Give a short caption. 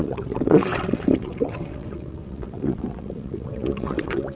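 Lake water lapping against floating plants, with irregular small plops and clicks.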